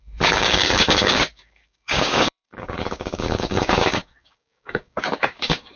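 A new deck of Samurai Otter playing cards riffled with the thumb: a loud fast flutter of card edges about half a second in, a short burst, then a softer rattle through the deck, followed by a few short card snaps near the end.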